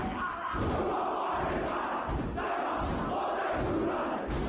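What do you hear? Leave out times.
A large group of schoolboys performing a haka: many voices shouting the chant together, with rhythmic stamping heard as low thuds underneath.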